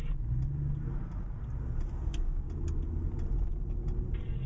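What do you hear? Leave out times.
Telephone ringback tone from a BlackBerry on speakerphone.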